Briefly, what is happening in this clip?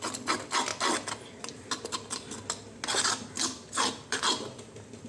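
Hand mixing thick bajji batter in an earthenware bowl.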